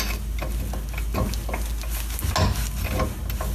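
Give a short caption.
Scattered metal clinks, scrapes and knocks of a large pipe wrench being fitted onto the pinion yoke of a Jeep's Dana 30 front differential to hold it from turning.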